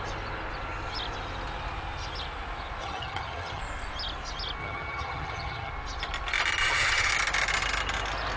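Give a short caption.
Claas Axion 960 tractor's six-cylinder diesel engine running steadily under load, pulling an eight-furrow plough through the soil, with a low rumble and scattered short high ticks.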